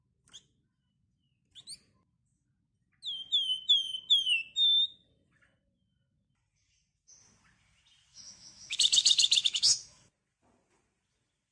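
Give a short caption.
Javan fulvetta (flamboyan) singing: a few short high chirps, a quick run of five falling whistled notes.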